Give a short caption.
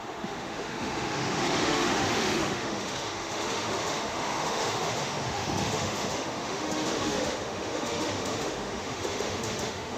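Indian Railways express train hauled by a WAP-4 electric locomotive passing through at speed.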